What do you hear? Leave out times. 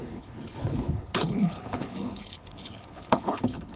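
Car keys jangling in irregular metallic clinks.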